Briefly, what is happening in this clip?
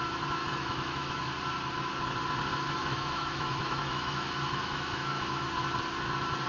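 Pressure washer running steadily, a constant mechanical drone with a few faint clicks along the way.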